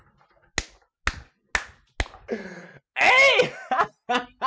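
Four sharp slaps, about half a second apart, followed by a voice calling out loudly.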